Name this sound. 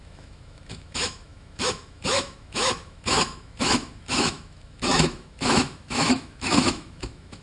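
drill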